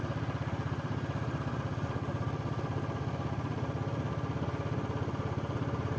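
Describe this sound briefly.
A vehicle's engine running steadily while driving, a low even drone with road noise and no change in speed or pitch.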